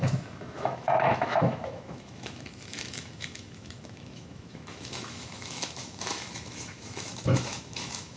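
Plastic snack wrappers crinkling as they are handled and opened, most of it from about halfway through, with a soft thump. A short, louder sound about half a second in.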